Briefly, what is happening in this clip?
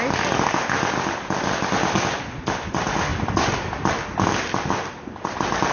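Many firecrackers and fireworks going off at once in a dense, continuous crackle of pops.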